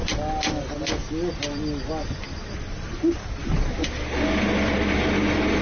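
Voices talking over the steady low hum of a tour boat's engine, with the hum and voices growing denser and louder in the last second and a half.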